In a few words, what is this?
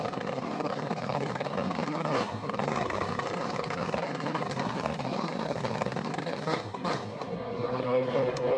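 outboard motor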